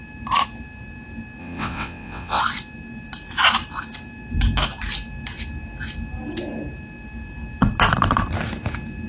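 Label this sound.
knife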